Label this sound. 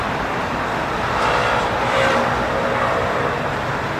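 ambience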